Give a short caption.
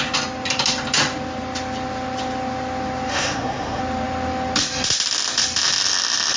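Wire-feed (MIG) welder arc crackling and sizzling as the accelerator pedal bracket is welded to a VW Bus panel.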